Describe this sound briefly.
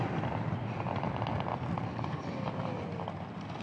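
Electric inline skates with hub motors rolling on a paved path.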